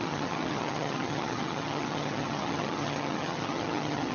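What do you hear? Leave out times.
Heavy rain falling steadily.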